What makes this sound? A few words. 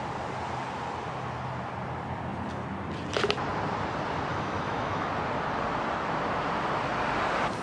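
outdoor ambience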